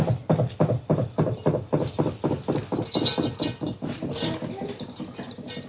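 Cooked basmati rice being tipped out of a metal pan into a pot, a fast run of soft taps and rattles, about six a second, as the pan is shaken and the rice lands, thinning out near the end.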